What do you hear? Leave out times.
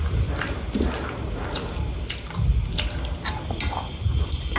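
Close-up chewing of a mouthful of rice eaten by hand, with soft wet mouth clicks scattered throughout.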